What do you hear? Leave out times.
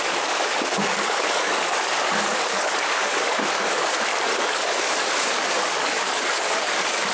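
Shallow rocky stream rushing over stones, a steady hiss of flowing water.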